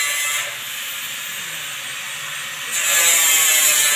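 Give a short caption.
Handheld power tool running in three long bursts, with a high whine that wavers in pitch.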